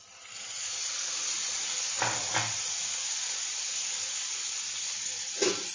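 Water poured into a pan of hot oil and eggplant masala hits the oil and sizzles, a loud steady hiss that starts about half a second in. Two quick knocks come midway, and one more near the end.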